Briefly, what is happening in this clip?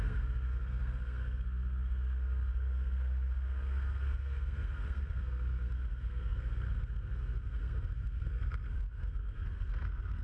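Jabiru light aircraft's piston engine and propeller running steadily while taxiing across grass.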